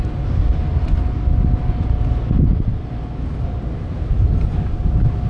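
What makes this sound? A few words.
wind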